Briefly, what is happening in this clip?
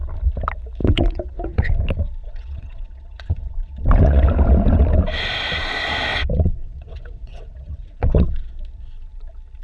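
A scuba diver's breathing regulator heard underwater: three loud spells of breathing, each a bubbling exhale and a hissing draw through the demand valve.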